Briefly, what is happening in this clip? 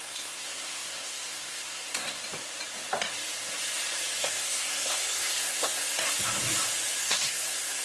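Curry paste with chopped onion, scallions and hot pepper sizzling in hot oil in a metal pot, frying to release the spices' aromas. A slotted metal spoon stirs it, clicking and scraping against the pot now and then.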